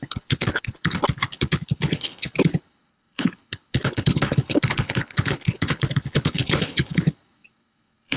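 Rapid typing on a computer keyboard in two runs of keystrokes, with a short pause about three seconds in; the keys stop a little before the end.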